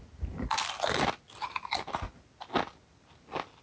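Two people biting into tortilla chips loaded with guacamole: loud crunches about a second in, then smaller, scattered crunches of chewing.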